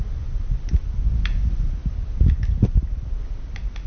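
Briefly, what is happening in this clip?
Scattered small clicks and taps as a hot glue gun is worked around a plastic bottle cap and LED tea light, over a low steady rumble.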